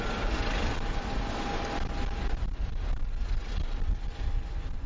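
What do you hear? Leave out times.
Airbus A220-300's Pratt & Whitney PW1500G geared turbofans running as the jet taxis onto the runway.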